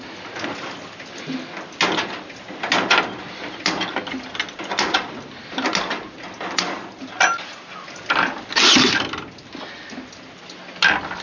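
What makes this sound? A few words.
nail gun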